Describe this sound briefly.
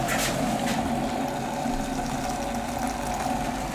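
Electric kettle of just-boiled water: a steady rumbling hiss as the hot water is poured into a plastic measuring jug.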